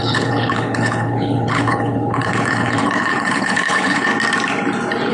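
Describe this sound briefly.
Ice cubes clicking and crackling in a glass of water.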